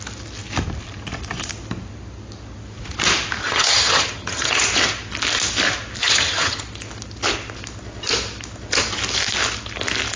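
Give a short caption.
Hands kneading, stretching and pressing glossy slime mixed with foam beads (floam), giving irregular wet crackles, pops and squelches as air pockets burst.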